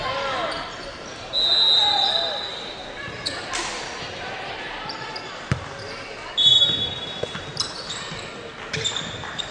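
A referee's whistle blows twice, a shrill blast of just under a second about one and a half seconds in and a shorter one around six and a half seconds in. Under it are sneaker squeaks on the court floor, a few basketball bounces and crowd chatter echoing in the gym.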